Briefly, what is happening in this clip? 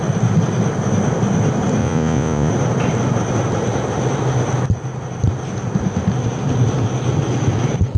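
H0-scale model train running along its track, heard from a camera riding on board.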